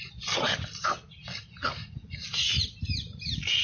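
White spitz-type dog making a string of about five short whines and huffs, with a few quick rising and falling squeaks about three seconds in.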